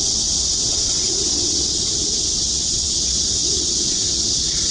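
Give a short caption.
Steady high-pitched hiss over a low hum.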